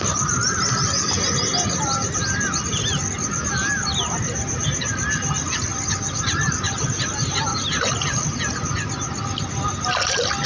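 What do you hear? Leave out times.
A hooked fish thrashing and splashing at the surface at the water's edge, in several separate bursts.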